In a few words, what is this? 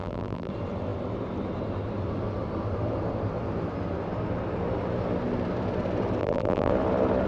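helicopter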